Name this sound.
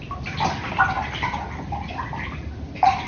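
bath water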